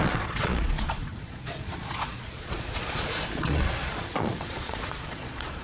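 A sliding glass balcony door being opened, with footsteps and two sharp knocks a bit over half-way through, the first the louder.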